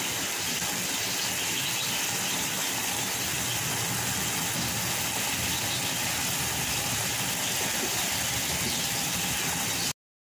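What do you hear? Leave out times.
Chicken masala sizzling and bubbling in its juices in an aluminium pot, with a steady hiss and occasional scrapes and taps of a wooden spatula.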